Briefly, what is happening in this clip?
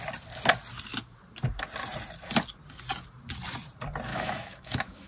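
A refillable adhesive tape runner laying glue on a paper tag in short strokes: faint, with scattered clicks and brief scratchy runs.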